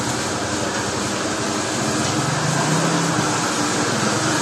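Steady ambient noise of a busy market alley: a continuous hiss with a low hum underneath and no distinct events.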